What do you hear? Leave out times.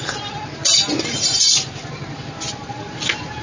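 Metal hand tools clinking against the Honda Shine's valve gear during tappet adjustment: a series of irregular sharp clinks, the first ringing briefly. A steady low hum runs underneath.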